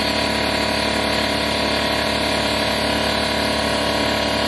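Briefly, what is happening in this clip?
Craftsman 6-gallon oil-free pancake air compressor running.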